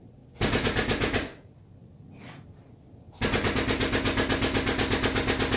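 Powered tube bender running as it bends roll-cage tubing: a rapid mechanical chatter of about ten pulses a second, in a short burst about half a second in and a longer one starting about halfway through.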